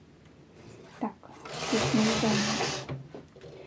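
Carriage of a Silver Reed domestic knitting machine pushed across the needle bed for one row, a rasping slide of about a second and a half. Partial knitting is engaged, so the pass knits only the working needles and wraps the end stitch while the neckline corner is shaped.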